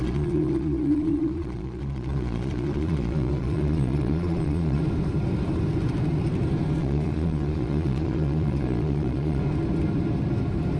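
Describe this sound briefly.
Steady low rumble of jet airliner engines and airflow, heard inside the passenger cabin.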